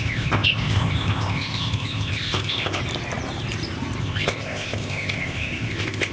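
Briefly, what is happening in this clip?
A puppy eating soft rice mash from a plastic bowl: irregular wet chewing and lapping clicks.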